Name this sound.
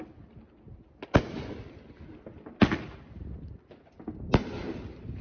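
firework cake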